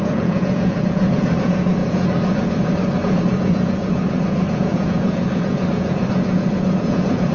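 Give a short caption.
Cabin of a ZiU-682GM1 trolleybus standing still.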